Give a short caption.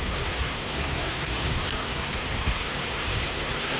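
Steady outdoor background hiss.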